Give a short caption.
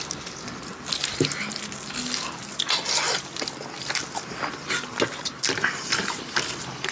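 Eating rice and curry by hand from steel plates: fingers mixing and scooping the food, with scattered sharp clicks and ticks against the metal plates and wet chewing and lip smacks.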